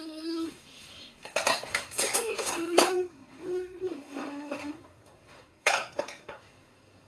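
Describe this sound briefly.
Metal cutlery clinking as a child drops spoons and forks into the compartments of a plastic kitchen-drawer cutlery tray.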